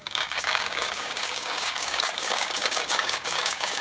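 Hario Mini Mill Slim hand coffee grinder being cranked, its ceramic burrs crushing coffee beans: a steady, rapid crackling crunch of many small clicks.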